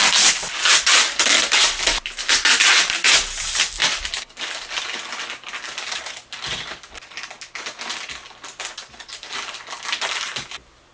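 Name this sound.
plastic bag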